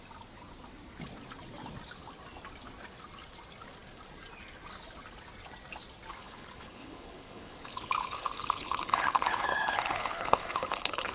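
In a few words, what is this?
pouring tea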